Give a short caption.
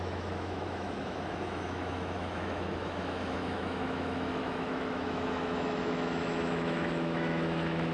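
Turboprop engines of a Beech MC-12S Huron, Pratt & Whitney Canada PT6As, running on the ramp.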